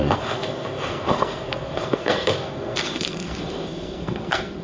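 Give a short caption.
Disposable takeout breakfast containers being opened and handled: a plastic clamshell lid and paper food boxes with plastic windows crinkling, with irregular sharp clicks and taps.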